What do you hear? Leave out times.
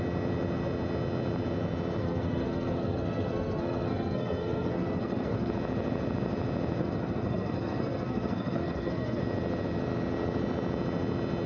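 Helicopter in flight, heard from inside the cabin: a steady drone of engine and rotor with several high, steady whining tones over it.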